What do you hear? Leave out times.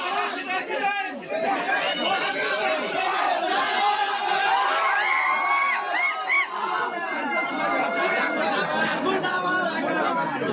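A large crowd of students shouting and talking at once, many voices overlapping without a break.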